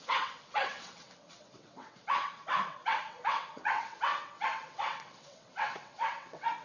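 Hunting dog barking on the chase of a wild boar, in quick runs of about two or three barks a second with a short pause about a second in.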